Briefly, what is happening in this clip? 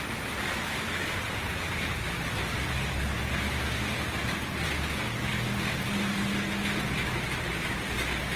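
Heavy rain falling on a flooded pavement and parked motorbikes: a steady hiss with a low rumble underneath.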